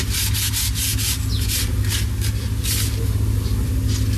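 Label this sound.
wiping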